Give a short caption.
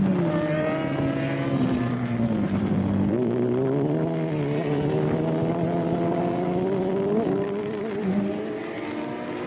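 Yamaha R6 600cc inline-four race bike engine, with a steady rush of wind.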